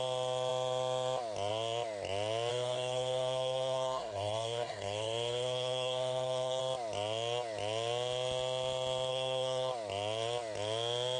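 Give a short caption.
A powered wood-sawing machine running hard while cutting timber.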